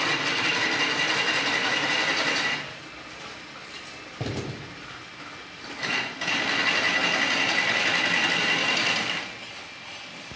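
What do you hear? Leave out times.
Chain link fence weaving machine running in repeated cycles.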